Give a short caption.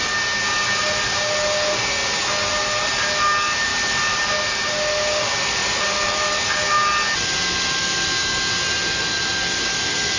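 Mazak Nexus 700D-II vertical machining center milling a metal block with a small ball-end mill: a steady hiss from the coolant nozzles over a high spindle whine.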